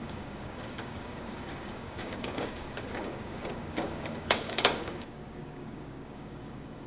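Handling noises from an aluminium foil pan with a plastic lid: scattered crinkles and taps, then two sharp clicks close together about four and a half seconds in, over a steady low hum.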